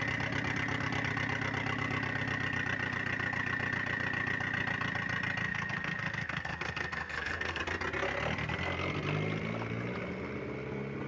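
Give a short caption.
Dodge Neon SRT-4's turbocharged four-cylinder engine being started: a few clicks.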